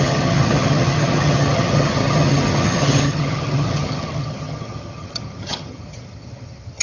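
Tailor's steam iron letting out steam: a broad hiss over a steady low electric buzz, fading away about halfway through. Two sharp clicks near the end.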